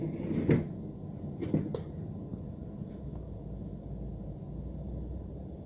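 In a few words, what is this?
knocking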